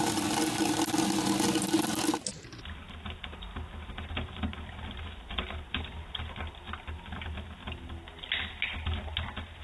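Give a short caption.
A faucet runs in a thin stream.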